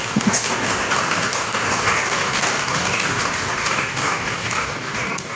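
Audience applauding, fading out near the end, with one sharp click shortly before it stops.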